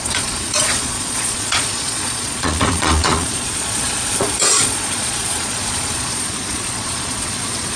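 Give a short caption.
Ground beef taco meat sizzling in a frying pan and being stirred with a spoon.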